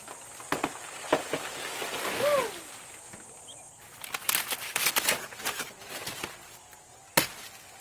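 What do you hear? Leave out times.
Dry banana leaves crackling and rustling as they are pulled and torn away from the plant by hand.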